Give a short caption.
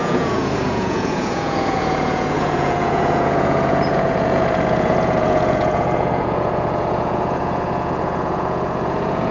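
Wood-Mizer portable band sawmill running steadily as its band blade saws a slab off an apple log.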